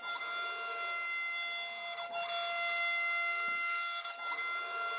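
CNC router spindle whining steadily at a high pitch while its end mill faces the top surface of a wooden blank, with the rushing noise of the cut rising and easing about every two seconds as the cutter passes across the wood.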